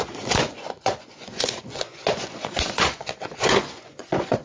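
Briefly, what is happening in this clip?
A padded mailer being cut open and its contents unwrapped by hand. Packaging crinkles and rustles irregularly throughout, with several sharper tearing sounds.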